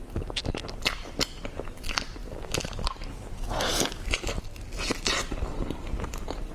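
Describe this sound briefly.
Close-miked biting and chewing of soft, cream-layered chocolate crepe cake eaten by hand: wet mouth sounds and many small clicks, with a few louder bites scattered through.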